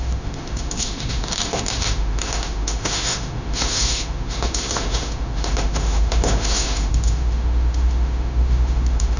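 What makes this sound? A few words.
beads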